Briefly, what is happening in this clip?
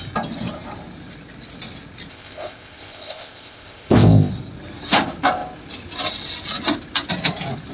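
Knocks and clinks of Hume concrete pipes being shifted on a steel flatbed trailer during unloading.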